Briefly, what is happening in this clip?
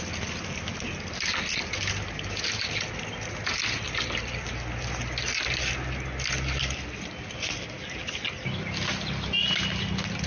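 Irregular sharp snaps and knocks with rustling from the branches and leaves of a tamarind tree as a man climbs and moves about in it, over a steady low hum.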